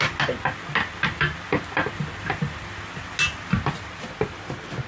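Metal and hard plastic parts of a Flair manual espresso press clicking and clinking as it is handled and fitted together. An irregular run of short knocks and clicks, with one sharper, ringing metallic clink about three and a half seconds in.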